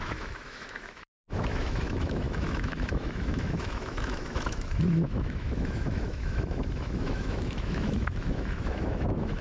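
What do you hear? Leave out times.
A mountain bike riding down a dirt trail: wind rushing over the camera microphone, tyres rolling and the bike rattling, with scattered knocks.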